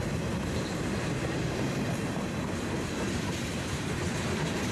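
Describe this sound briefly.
Freight cars of a long mixed freight train rolling past close by, a steady rumble of steel wheels on the rails with a few sharp clicks.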